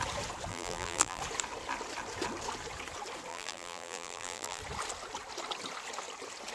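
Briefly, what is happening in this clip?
Water splashing and trickling along the hull of a small plywood sailing proa under way.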